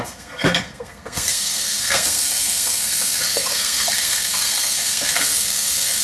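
A few knocks, then a kitchen tap turned on about a second in, water running steadily into the sink.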